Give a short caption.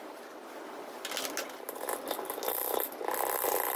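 Brushes and sticks stirring and scraping paint in small metal paint tins, clinking against the tins.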